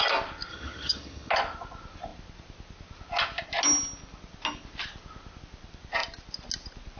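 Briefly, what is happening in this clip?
Irregular knocks and metallic clinks of tools and parts being handled.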